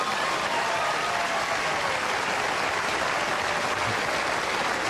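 Studio audience applauding steadily after a joke's punchline.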